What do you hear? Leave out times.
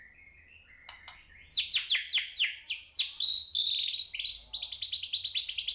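Male white-rumped shama (murai batu) singing: loud bouts of fast runs of repeated notes mixed with whistled phrases, broken by short pauses.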